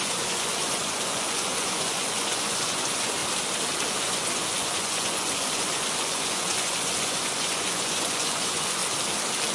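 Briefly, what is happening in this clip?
Steady rain falling, an even hiss with a few sharper drop ticks scattered through it.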